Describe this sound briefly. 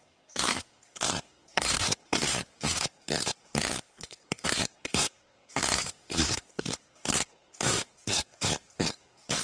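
Wire-feed (MIG) welder butt-welding a thin steel floor-pan patch in short bursts.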